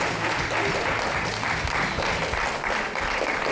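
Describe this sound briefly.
Audience applauding steadily.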